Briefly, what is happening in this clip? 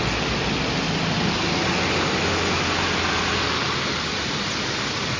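Road traffic going by close at hand: heavy trucks and motorcycles passing, with a steady low engine drone under a broad rushing hiss.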